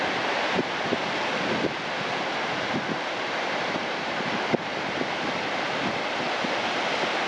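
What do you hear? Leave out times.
Surf breaking and washing up over a cobble beach: a steady rush of water.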